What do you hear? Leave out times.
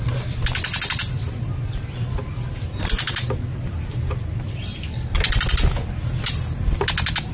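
Young tiger shrike giving harsh rattling chatter calls.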